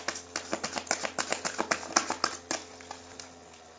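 A deck of tarot cards being shuffled by hand, a rapid run of crisp card clicks and flicks that thins out and fades about three seconds in.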